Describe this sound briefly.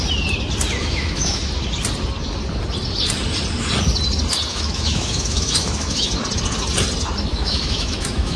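Small birds chirping in the trees: many short, high chirps come thick and fast, over a steady low rumble.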